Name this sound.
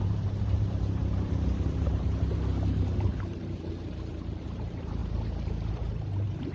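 outboard motor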